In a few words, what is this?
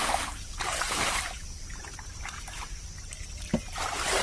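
water splashing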